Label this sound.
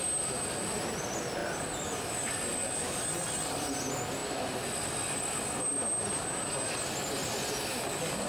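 robot arm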